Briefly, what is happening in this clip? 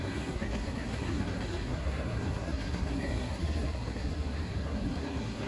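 Cars of a mixed freight train (gondolas, flatcars, covered hoppers and tank cars) rolling past close by: a steady rumble of steel wheels on rail.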